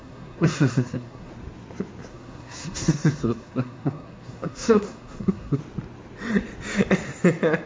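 A person's voice in short bursts of several syllables each, with no clear words.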